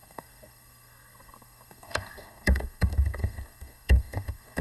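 Computer keyboard keystrokes: a handful of separate, irregularly spaced sharp taps with dull thumps, starting about two seconds in.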